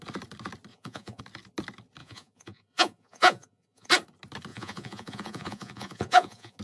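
Stick blender running in a bowl of raw olive-oil-and-lye soap batter, with a rapid clattering rattle and several sharp knocks of the blender head against the bowl.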